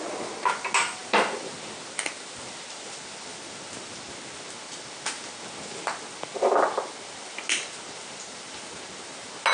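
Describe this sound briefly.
Scattered sharp clicks and clinks as a pepper grinder and salt shaker are handled over a small glass bowl of eggs and set down on a wooden worktop, about ten in all at irregular intervals.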